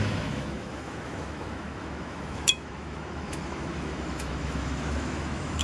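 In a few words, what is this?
icicles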